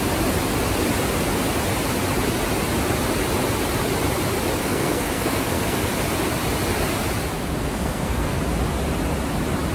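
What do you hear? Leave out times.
Whitewater of the Partnach river rushing through a narrow rock gorge: a loud, steady rush of water.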